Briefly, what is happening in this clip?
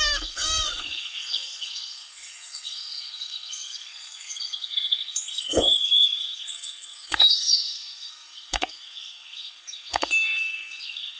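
Small birds chirping and singing.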